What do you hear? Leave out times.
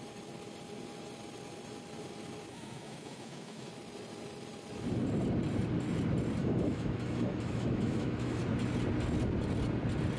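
Steady jet-turbine noise of aircraft on the ramp: a loud rush with a high-pitched whine, as from a running APU. The sound shifts abruptly a few times where the shots change.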